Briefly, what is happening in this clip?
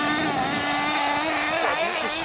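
Small nitro engine of a radio-controlled truck revving hard and rising and falling in pitch over and over, with a few short throttle lifts, as the truck drives up and over dirt mounds.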